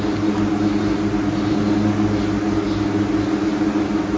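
Steady low hum of a running machine or appliance, one unchanging pitch with overtones.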